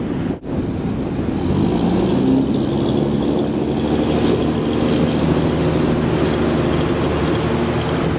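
A motor vehicle engine running close by. Its pitch rises a little about one and a half seconds in, then holds steady over a constant rush of background noise, after a brief dropout about half a second in.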